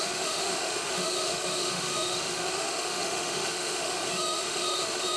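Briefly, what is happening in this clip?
Mill-drill motor and spindle running steadily while a spinning abrasive tool is pressed onto a metal plate over and over, engine-turning overlapping spots.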